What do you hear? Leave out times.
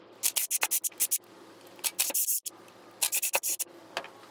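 Cordless power driver run in three short bursts of rapid metallic clicking, backing out the T30 Torx bolts of the engine cover. Scattered clicks and scrapes follow as the plastic cover and nearby parts are handled.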